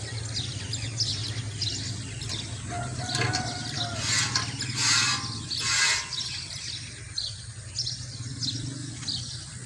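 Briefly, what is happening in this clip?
A cow being milked by hand into a steel pail: rhythmic squirts of milk hitting the pail, one after another.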